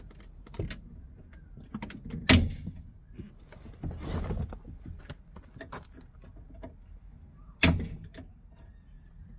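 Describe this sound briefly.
Sharp metallic clicks and taps at irregular intervals, about ten in all, as old window-frame retaining clips are prised off the Fiat 126's steel door frame with a hand tool.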